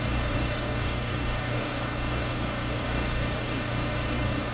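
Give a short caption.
Steady electrical mains hum with a faint hiss behind it, unchanging throughout, with no other sound.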